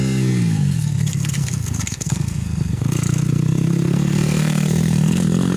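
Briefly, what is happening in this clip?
Motocross dirt bike engine revving hard as the bike rides past.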